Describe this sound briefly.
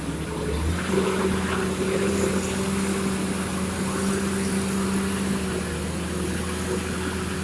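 Wheel loader's diesel engine running while the loader reverses.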